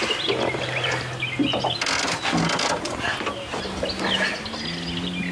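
A hooked pike splashing at the boat's side as it is grabbed by hand, with a burst of splashing about one and a half seconds in. Songbirds chirp throughout, over a low steady hum.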